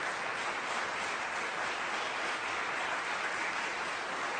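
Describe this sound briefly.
Audience applauding.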